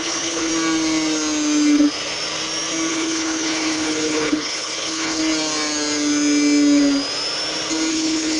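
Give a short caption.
Electric angle grinder with a sanding disc running continuously while sanding a wooden board, a steady high motor whine.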